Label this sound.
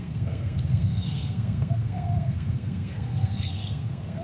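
bird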